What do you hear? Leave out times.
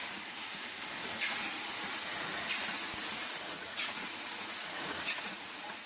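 Paper cup fan offset printing press running.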